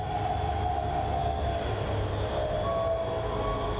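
Steady low rumble, typical of wind on the microphone, with a faint, slowly falling hum above it. Right at the very end comes the sharp crack of a Bocap FX Crown 500cc PCP air rifle firing.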